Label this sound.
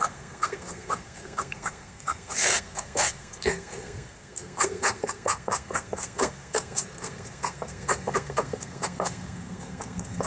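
pencil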